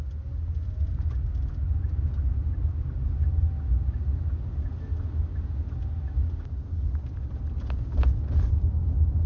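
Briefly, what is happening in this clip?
Steady low rumble of a moving vehicle.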